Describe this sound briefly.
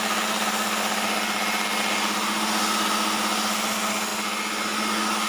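Electric fan running with a steady whir over a low hum.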